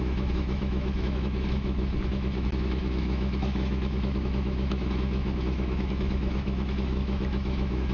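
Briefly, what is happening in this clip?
An engine idling steadily at a constant pitch, with no revving.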